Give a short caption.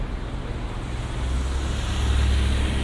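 Road traffic on a city street: a steady low rumble of cars.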